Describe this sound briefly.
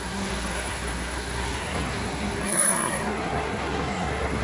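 Road traffic: motor vehicles driving by close at hand, with tyre noise and a steady low engine hum.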